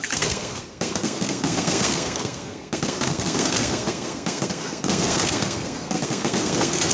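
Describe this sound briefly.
Fireworks fired at close range from racks around the camera.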